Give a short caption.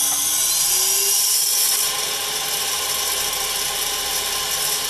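Santoker Q5 coffee roaster running, a steady machine hum with several whining tones.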